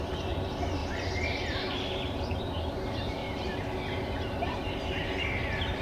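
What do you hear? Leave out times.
Birds chirping and calling over faint background noise. The background changes abruptly a few times.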